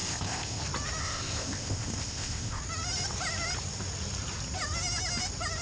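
Baby long-tailed macaque giving short, high, wavering whimpering cries, several in a row with pauses between.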